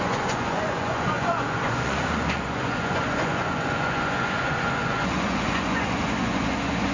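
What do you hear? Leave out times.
Steady airport apron noise: aircraft and ground-equipment engines running, with voices in the background.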